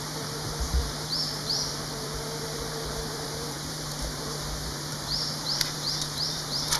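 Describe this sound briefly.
A bird calling in the background.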